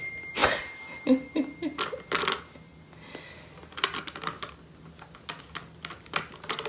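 Plastic cat toys clicking and tapping as a kitten bats at them and a spring-wand mouse toy is jiggled: light, irregular clicks scattered throughout.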